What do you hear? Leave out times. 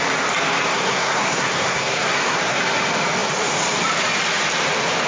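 Ice rink ambience during a youth hockey game: a steady rush of noise with indistinct spectators' voices mixed in.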